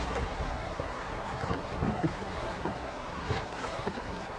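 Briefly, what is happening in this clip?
Fast river water rushing and churning through a shallow riffle around a kayak, with wind rumbling on the microphone and scattered small splashes.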